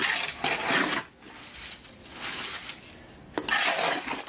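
Square shovel scraping and chopping through wet concrete mix in a wheelbarrow tub: a gritty scrape in the first second, quieter working, then another scraping stroke near the end.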